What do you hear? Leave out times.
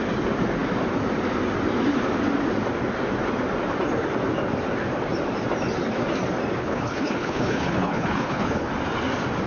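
Freight train horn.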